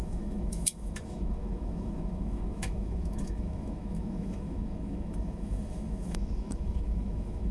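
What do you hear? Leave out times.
Steady low rumble inside the cabin of an Airbus A320 as it taxis, from the engines at low thrust and the cabin air system. A faint steady tone runs under it, with a few light clicks.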